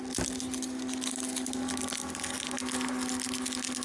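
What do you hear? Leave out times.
A thin crinkly wrapper being torn and peeled open by hand off a sticky toy figure: dense small crackles.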